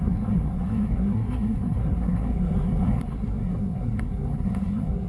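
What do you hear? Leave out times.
Motorboat's engine running steadily at low speed, a constant low rumble.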